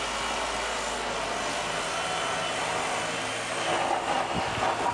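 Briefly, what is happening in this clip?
Steady engine drone of snow-clearing machinery running.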